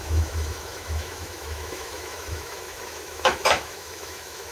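Tomato-and-onion masala simmering in a pan with a faint bubbling hiss and a low rumble. About three and a half seconds in come two sharp clicks, a fifth of a second apart.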